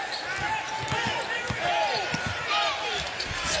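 Basketball dribbled on a hardwood court, with sneakers squeaking in short chirps over the steady noise of the arena crowd.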